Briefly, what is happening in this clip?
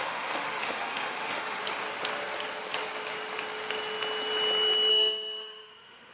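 Audience applauding.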